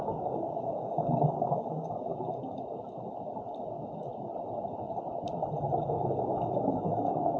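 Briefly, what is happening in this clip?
Steady underwater water noise picked up by a submerged camera.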